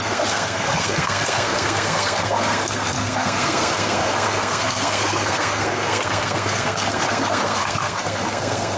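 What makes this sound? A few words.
waves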